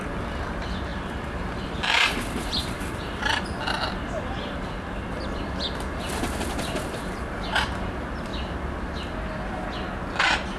Jardin des Plantes, Paris, France - Ara blue et jaune, Jardin des Plantes
Recording of Blue-and-yellow macaws.
Ara blue et jaune (Ara ararauna)